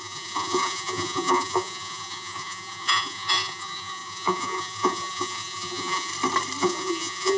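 Onion, garlic and ginger sizzling in hot oil in a wok, stirred with a slotted spatula that scrapes and knocks against the pan every second or so. Near the end a steady, hum-like tone holds for about a second and a half.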